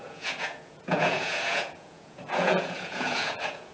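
Wide drywall knife dragged across the ceiling, spreading a thin coat of joint compound: a short faint scrape, then two longer, louder scraping strokes.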